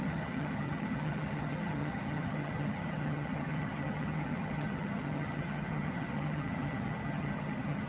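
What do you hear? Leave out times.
Steady low hum of a 1985 Jaguar XJS's engine and climate-control system running, heard from inside the cabin, with a faint steady whine above it.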